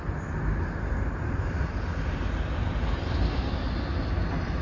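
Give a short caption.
Steady low rumble of vehicles.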